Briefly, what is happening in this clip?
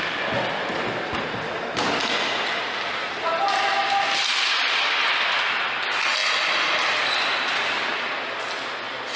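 Live sound of a ball hockey game in a rink: players' voices and shouts over a steady noisy din, with repeated sharp knocks and thuds of sticks and the ball against the boards and glass.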